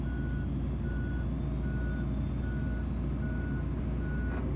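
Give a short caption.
Tracked excavator's diesel engine running.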